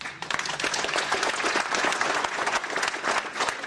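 Audience applauding: many people clapping at once, swelling up within the first half second.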